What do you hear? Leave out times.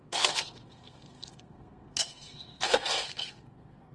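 Ice cubes lifted with metal tongs from a stainless steel ice tray and dropped into a glass: about six separate clinks and scrapes of ice against metal and glass.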